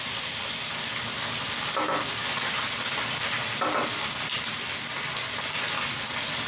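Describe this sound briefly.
Beef and mushrooms sizzling steadily in a stainless steel skillet, browning over high heat, with a few sharp clicks and knocks scattered through.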